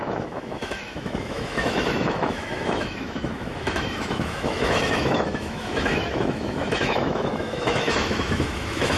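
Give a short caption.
Double-stack container freight train rolling past close by, its wheels clicking over rail joints in repeated groups. A high, wavering squeal from the wheels comes and goes.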